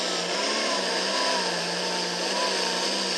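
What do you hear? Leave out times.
Pulling tractor's diesel engine running flat out as it drags a weight-transfer sled.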